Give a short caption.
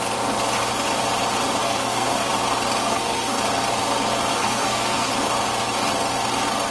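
Metal lathe running under load as its tool takes a heavy roughing cut on a steel bar: a steady machine whine with the hiss of the cut.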